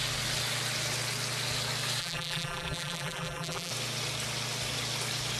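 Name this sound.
frying food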